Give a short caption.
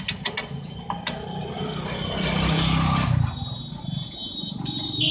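Scattered clicks and clinks of hands working loose the hoses and fittings on a car's LPG vaporizer. Under them.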